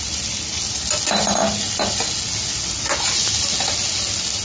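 Masala frying in oil in a steel pan with a steady sizzle, while a steel spatula stirs boiled eggs through it. The spatula scrapes and knocks against the pan several times, loudest about a second in.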